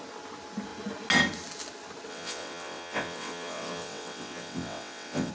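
Wooden spoon knocking against an aluminium pressure cooker, about five sharp knocks with the loudest about one and a half seconds in, while marrow is knocked out of beef shank bones into the broth.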